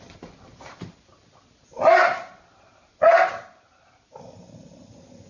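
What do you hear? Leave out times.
English Bulldog barking and growling.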